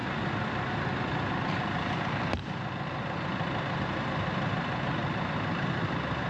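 Heavy-equipment diesel engine running steadily, with a single sharp click nearly two and a half seconds in.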